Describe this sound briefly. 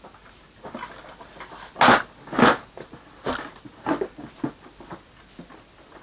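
Handling noise from a vacuum cleaner's housing being shifted and set down on its casters: scattered clicks and taps.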